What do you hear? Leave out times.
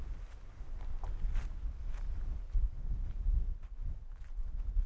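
Wind buffeting the microphone in a steady low rumble, with footsteps on gravel.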